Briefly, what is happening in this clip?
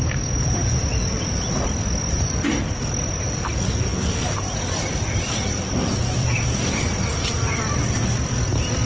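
Crickets or similar insects trilling in one steady high note.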